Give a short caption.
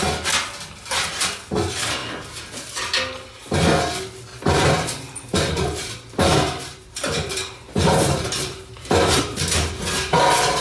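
Sheet steel being bent by hand over a pipe anvil, a little at a time, to form a curve.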